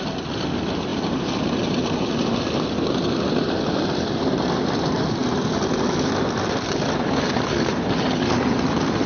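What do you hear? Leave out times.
Steady city street ambience: a continuous low hum of distant traffic and urban noise, with no single sound standing out.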